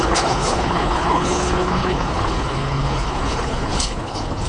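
Rally car engine running hard at steady revs, heard from inside the cabin with drivetrain and road noise, with a brief clatter and dip in loudness about four seconds in.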